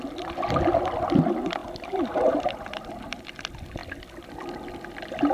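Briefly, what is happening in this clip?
Muffled underwater water noise on a waterproof camera's microphone.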